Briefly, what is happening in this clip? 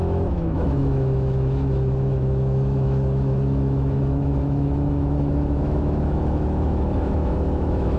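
Buggy's Suzuki GSX-R 600 four-cylinder motorcycle engine running hard at a fairly steady pitch.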